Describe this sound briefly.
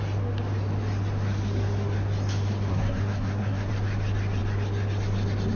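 Chalk scribbling on a blackboard in many short repeated strokes as a drawing is coloured in, over a steady low hum.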